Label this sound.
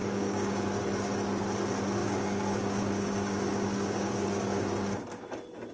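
washing machine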